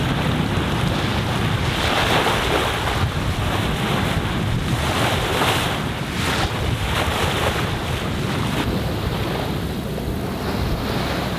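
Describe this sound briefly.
Wind buffeting the microphone over the rush and slosh of waves along the hull of a Sabre 36 sailboat under sail in building swell.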